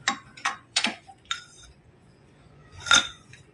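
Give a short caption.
Sharp metal clinks and clicks of tools and a chuck key against a lathe's steel four-jaw chuck while the universal-joint yoke is set in the jaws.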